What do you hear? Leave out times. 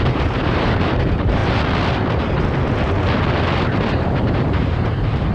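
Wind buffeting the microphone at travelling speed, over the steady noise of a running vehicle and its tyres on the road.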